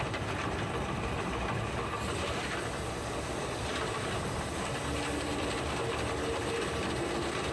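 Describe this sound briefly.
Limited express electric train running, heard from inside the carriage: a steady rumble of wheels on rails with a few sharper clacks and knocks.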